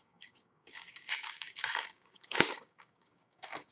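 A foil trading-card pack wrapper being torn open and crinkled, for about a second and a half, followed by two sharp taps of cards set down on a glass tabletop.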